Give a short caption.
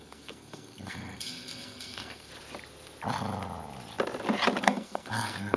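Puppies play-fighting in a plastic ball pit, with short irregular bursts of play growling and the rattle of plastic balls as they tussle.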